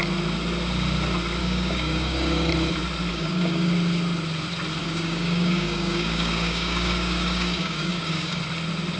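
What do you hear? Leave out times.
Mercedes-Benz 230GE G-Wagen's four-cylinder petrol engine running steadily as it drives over a muddy, waterlogged off-road track.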